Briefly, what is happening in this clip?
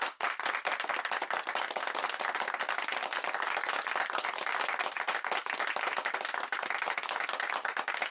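Applause from a small crowd.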